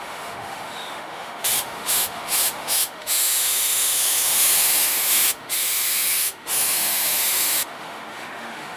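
Aerosol spray can being sprayed: four short hissing bursts about one and a half seconds in, then longer sprays with two brief pauses, stopping about seven and a half seconds in.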